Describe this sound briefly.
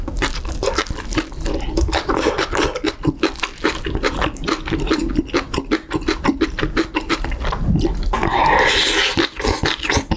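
Close-miked eating: wet chewing and lip-smacking as meat is gnawed off a braised beef short rib bone and side dishes are eaten.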